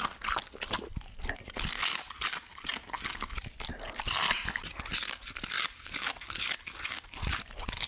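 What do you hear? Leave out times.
A Border Collie chewing and crunching whole Brussels sprouts: a dense, continuous run of crisp, wet crunches.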